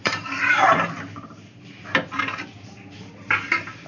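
A metal spoon stirring and scraping in a kadhai of thick chilli paneer gravy. There is a scrape in the first second and about four sharp clinks of the spoon against the pan.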